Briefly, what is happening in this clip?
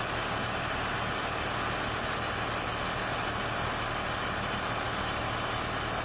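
Rice combine harvester's diesel engine and threshing machinery running steadily at constant speed.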